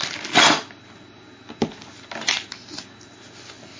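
A plastic bag of toy building pieces crinkling as it is handled, in a short burst about half a second in, followed by a few light, sharp clicks and taps.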